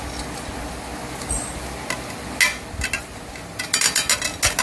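Crockery clinking and knocking as plates are handled: one sharp knock about halfway through, then a quick run of light clicks near the end.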